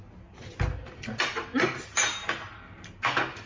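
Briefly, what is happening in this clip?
Close-miked eating sounds: noodles being slurped and chewed.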